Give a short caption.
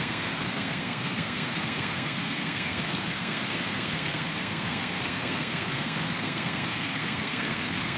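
Small creek waterfall, muddy water pouring over a clay ledge into a foaming pool: a steady rush of falling water.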